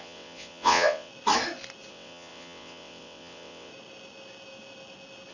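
A person coughs twice in quick succession about half a second in. After that there is only quiet room tone with a faint steady electrical hum.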